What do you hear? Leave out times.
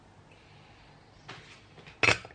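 Stainless steel moka pot being filled and assembled: a spoon clinks against the metal filter basket, the basket clinks into the base.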